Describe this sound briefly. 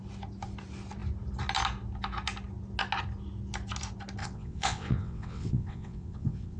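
Irregular clicks and knocks of hard plastic holster parts and mounting plate being handled and fitted together as the mounting screws are snugged down.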